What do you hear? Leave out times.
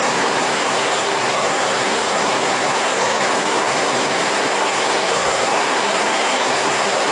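Steady outdoor forest ambience: an even hiss with a thin, continuous high-pitched insect drone, and a few faint ticks scattered through.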